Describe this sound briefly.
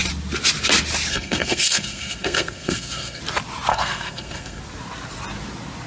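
Hands handling coins and their packaging: a run of clicks, taps and short rustles as cardboard holders, a sleeve and a wooden presentation box are moved.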